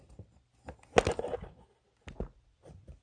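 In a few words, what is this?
handling noise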